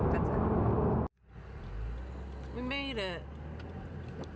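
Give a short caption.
Road noise inside a moving car's cabin: a steady low rumble of engine and tyres.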